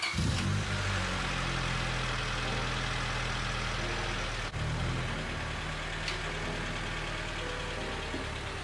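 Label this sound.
car engine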